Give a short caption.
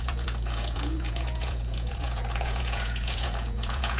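Rapid irregular clicking and crinkling of a LEGO Ninjago spinner set being unboxed: packaging being opened and small plastic pieces rattling.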